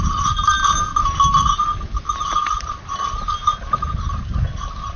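Bells on a pair of Hallikar bullocks ringing continuously as they walk pulling a wooden plough, with a low rumble underneath.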